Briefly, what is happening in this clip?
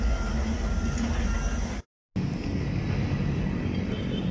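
Construction-vehicle reversing alarm beeping steadily over the low rumble of heavy machinery engines.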